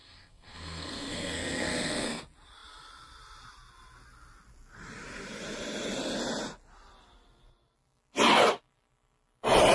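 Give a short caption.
Snake hissing: two short, sharp hisses.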